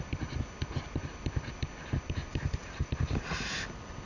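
Stylus tapping and scraping on a drawing tablet while a word is handwritten: a run of short, irregular clicks, several a second, with a brief hiss near the end.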